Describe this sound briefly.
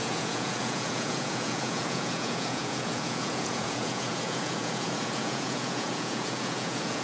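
Palmary PC-18S centerless grinder running and grinding workpieces fed between its grinding wheel and regulating wheel: a steady, even grinding noise.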